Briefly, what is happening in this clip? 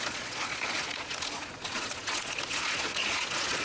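Plastic bubble wrap crinkling and rustling in irregular bursts as a ferret burrows and wriggles inside it.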